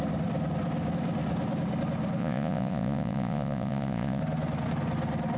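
Formula Offroad buggy's engine running loud and steady at low speed as the buggy creeps along on paddle tyres, holding one even pitch with no revving.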